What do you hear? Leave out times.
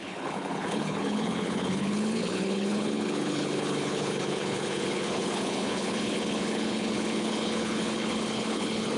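Mack CV713 dump truck's diesel engine idling.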